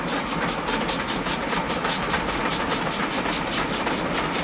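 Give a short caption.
Steam-hauled train running past, its exhaust beats and wheels making a rapid, regular beat over a continuous rumble.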